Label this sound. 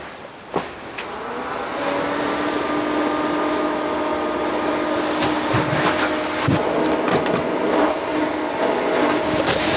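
cooling fan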